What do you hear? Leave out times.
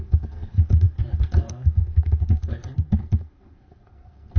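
Computer keyboard typing in quick runs of keystrokes.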